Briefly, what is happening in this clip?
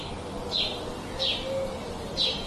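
Birds calling.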